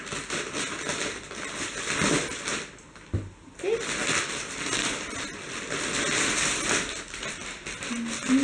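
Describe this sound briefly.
Plastic mailing bag crinkling and rustling as it is cut open with scissors and handled, with a few sharper crackles along the way.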